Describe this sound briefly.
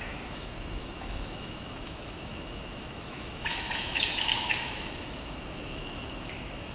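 Forest ambience: birds calling over a steady, high insect drone.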